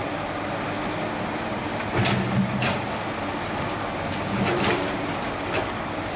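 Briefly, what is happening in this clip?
Komatsu PC200 hydraulic excavator's diesel engine working under load, swelling and easing as the arm digs. The steel bucket scrapes and knocks against broken shale.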